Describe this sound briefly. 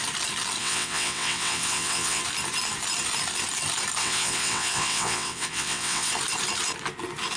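Wire balloon whisk beating egg yolk and caster sugar in a glass bowl, its wires rapidly clicking and scraping against the glass.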